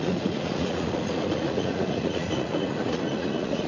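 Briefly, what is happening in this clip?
Norfolk Southern intermodal freight train's empty flatcars rolling past close by: a steady, loud rumble and clatter of steel wheels on the rails that does not let up.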